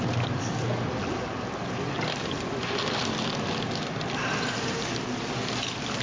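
Steady auditorium noise with scattered clicks and knocks, the kind heard while a set is changed behind a closed stage curtain.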